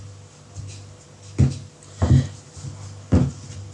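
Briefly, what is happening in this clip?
Hands pressing and pinching shortcrust pastry into a metal tart tin on a wooden pastry board: a series of soft, irregular thumps and taps.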